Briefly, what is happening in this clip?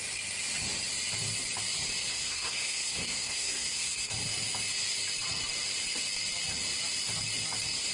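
Pipe-clamp making machine running: a steady high hiss with irregular low thumps and light clicks.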